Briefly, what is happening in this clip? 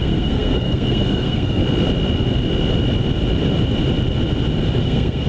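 Motorcycle cruising at steady speed: an even engine drone with a few thin whines that hold nearly steady pitch, under heavy wind rush on the microphone.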